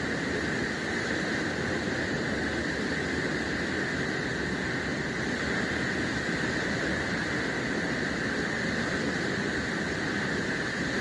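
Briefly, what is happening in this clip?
Steady, even rushing noise of an indoor spa pool hall, with a strong hiss in the upper middle, unchanging throughout.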